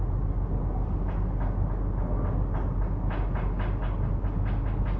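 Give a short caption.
Steady low rumble.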